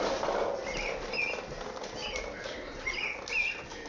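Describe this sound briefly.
Small hooves of a pygmy goat kid tapping and pattering on a hardwood floor.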